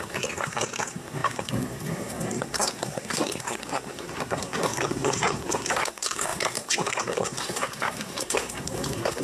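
Close-miked chewing of a mouthful of spicy kimchi pasta, with irregular wet mouth clicks and smacks.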